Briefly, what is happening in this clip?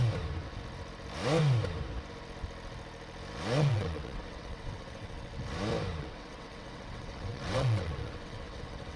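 MV Agusta F3 800's inline three-cylinder engine idling and revved in about eight short throttle blips, each rising and falling in pitch. The ExUp exhaust valve has failed and no longer opens and closes properly.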